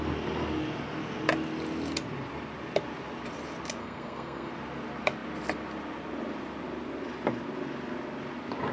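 About seven sharp, separate clicks and taps, irregularly spaced, over a steady low hiss.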